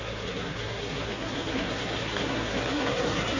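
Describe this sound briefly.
Engine of a self-propelled tulip-topping machine running steadily as it drives along the tulip beds cutting off the flower heads, growing gradually louder as it comes closer.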